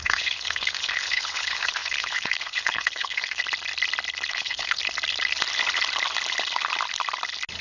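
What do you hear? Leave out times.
Fish frying in hot oil in a pan.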